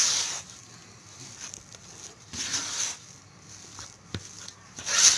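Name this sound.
spatula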